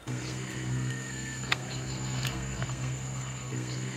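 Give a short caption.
Outdoor garden ambience with birds chirping.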